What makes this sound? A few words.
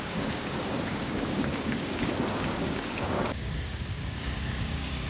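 rain and wind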